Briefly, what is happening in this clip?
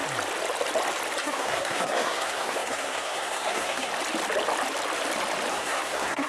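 Shallow stream running over rocks, with splashes and the odd knock of stones as hands work in the water.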